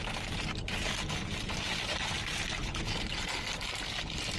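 Fast-food paper wrapping crinkling and rustling as it is handled close to the microphone, a steady stream of small crackles.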